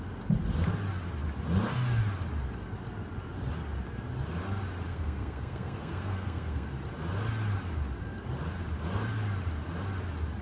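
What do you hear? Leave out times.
2005 Honda Accord's 2.4-litre four-cylinder engine running.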